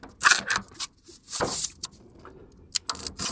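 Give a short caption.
A knife cutting through packing tape on a cardboard box: a run of short, irregular scraping strokes and clicks.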